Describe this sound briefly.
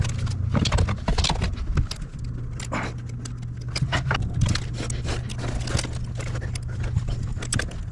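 Irregular metallic clicks and clinks of a quarter-inch ratchet and socket working glow plugs loose in a 7.3 Power Stroke diesel's cylinder head, over a steady low hum.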